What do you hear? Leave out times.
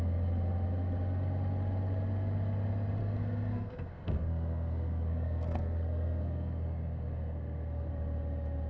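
Honda GL1800 Goldwing's flat-six engine running at moderate road speed, heard from the rider's helmet.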